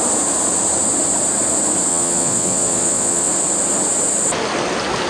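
Outdoor field ambience: a steady hiss with a continuous high-pitched insect chirr over it. The chirr cuts off suddenly about four seconds in, leaving the quieter hiss.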